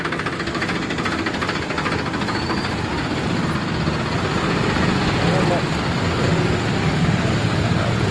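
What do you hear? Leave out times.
Busy market-street traffic heard from a moving two-wheeler: engines running close by, road and wind noise, and scattered voices of the crowd.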